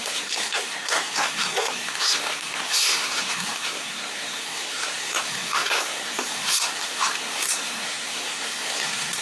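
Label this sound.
palm leaves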